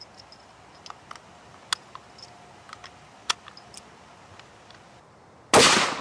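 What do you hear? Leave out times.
Small clicks of 6.5 Creedmoor cartridges being pressed into a plastic rifle magazine.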